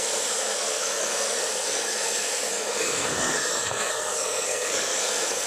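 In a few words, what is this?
hair dryer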